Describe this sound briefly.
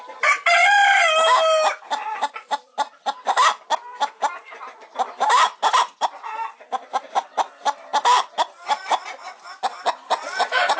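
Domestic hen on her nest, clucking over and over in short calls.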